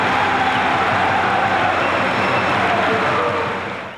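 Football stadium crowd cheering and clapping, a dense steady roar that fades out near the end.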